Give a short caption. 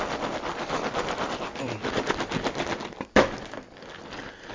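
Ice and rock salt rattling in a cloth-wrapped bag of homemade ice cream as it is shaken hard to freeze the cream.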